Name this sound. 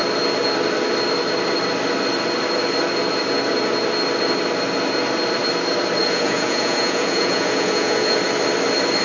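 lathe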